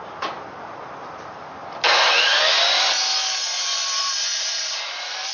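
DeWalt sliding miter saw starting suddenly about one and a half seconds in, its motor whine rising as it spins up, then cutting through a pine 2x4. The saw runs for about three seconds, then winds down and fades away near the end.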